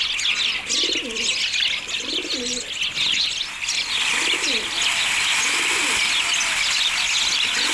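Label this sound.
pigeon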